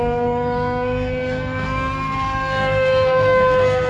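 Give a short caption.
Uproar RC plane's motor and propeller whining as it flies overhead, the pitch slowly rising.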